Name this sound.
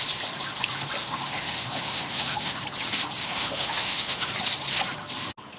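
running water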